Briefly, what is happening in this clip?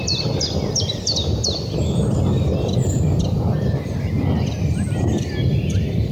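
Outdoor night ambience.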